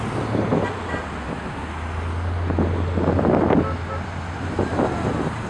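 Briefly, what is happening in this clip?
A line of Corvettes driving past one after another, their V8 engines running with a low steady note over tyre and traffic noise.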